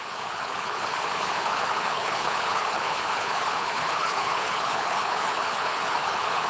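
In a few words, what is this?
river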